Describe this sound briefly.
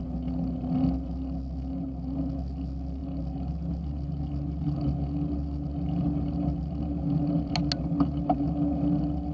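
Bicycle rolling on a paved trail, heard through a handlebar-mounted camera.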